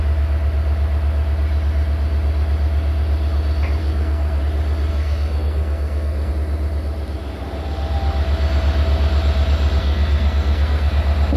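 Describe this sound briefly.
Railway train sound.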